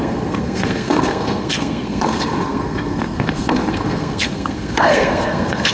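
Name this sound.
tennis rally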